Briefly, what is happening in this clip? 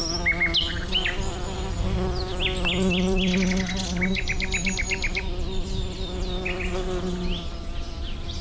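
Songbirds singing, with rapid trills and repeated chirps, over the on-and-off hum of flying insects buzzing close by.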